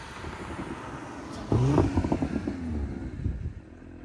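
Audi SQ5 with front resonator delete pipes driving past under acceleration. Its exhaust and tyre noise build as it approaches, the engine note jumps sharply about one and a half seconds in as it revs up, and the sound falls away about three and a half seconds in once it has passed. Not too loud, not too quiet.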